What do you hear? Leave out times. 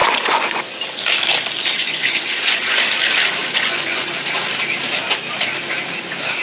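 Coffee poured over crushed ice in a plastic cup, with ice crackling and clicking all through.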